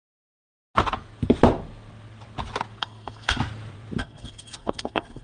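Thin aluminium faceplate blanks being handled on a hard surface: irregular sharp clicks and clacks, starting about half a second in, the loudest a little before one and a half seconds in, over a faint low hum.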